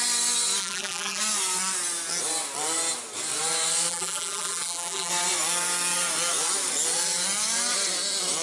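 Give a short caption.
Small two-stroke petrol engines of two 1/5-scale RC buggies racing, the pitch climbing and dropping again and again as the throttles are opened and closed around the track.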